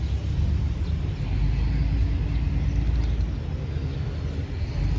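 Steady low rumble of street traffic, with a faint engine hum in the middle.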